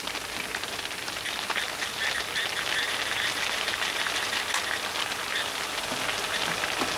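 Steady crackling outdoor hiss dotted with small ticks, with one sharp click about four and a half seconds in. Near the end it cuts off abruptly to a quieter, steady high buzz.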